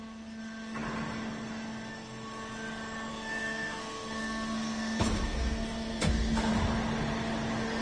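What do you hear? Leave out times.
Steady electric motor hum of the hemp baler's power unit running at a fixed pitch, growing louder, with plastic-bag rustling and a few sharp knocks as the bagged hemp bale is handled.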